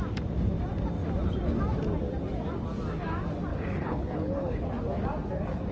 Ermou, Athina, Greece - Monastiraki Sounds
Sounds located at the heart of Athens, during a Friday night, when the night life is just beginning.